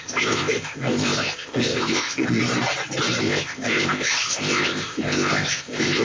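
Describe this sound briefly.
Whirlpool WTW4816 top-load washer in its wash stage.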